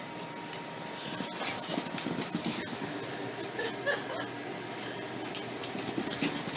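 Corgi puppy making a few faint, short vocal sounds, with light scattered taps and scuffles.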